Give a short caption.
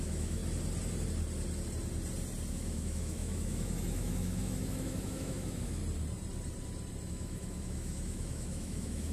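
LiAZ-4292.60 city bus's diesel engine heard from inside the bus.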